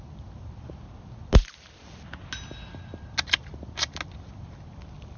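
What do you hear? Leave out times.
A single suppressed .22LR shot from a bolt-action Ruger American rifle fitted with a GSL Pill Box wipe-type suppressor: a sharp crack.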